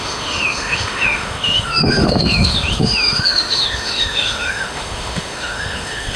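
Many small birds chirping and twittering together in short rising and falling whistles. A brief burst of low knocks or rustling comes about one and a half seconds in.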